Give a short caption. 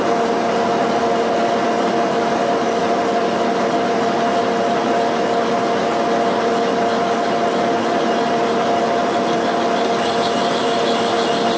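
Machine spindle turning a piloted spring-pocket cutter through a cast iron cylinder head, a steady whine with the gritty noise of the cast iron being cut.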